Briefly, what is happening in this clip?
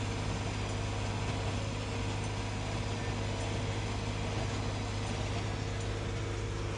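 Tractor engine running steadily under load, a strong low drone heard from inside the cab.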